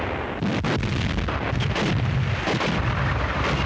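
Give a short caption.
Battle sounds: dense, unbroken gunfire with many rapid, irregular shots over a heavy low rumble of artillery and explosions.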